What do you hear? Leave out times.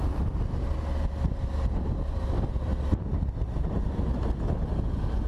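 Honda NC700X parallel-twin motorcycle engine running on the move, under a heavy low wind rumble on a chest-mounted action camera's microphone.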